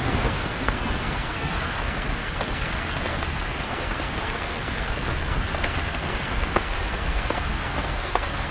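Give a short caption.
Heavy rain falling steadily on a canvas tent, with scattered individual drops tapping, and a low rumble of distant thunder underneath.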